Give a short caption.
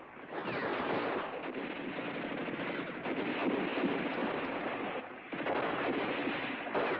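Machine-gun fire, nearly continuous, with a few short pauses.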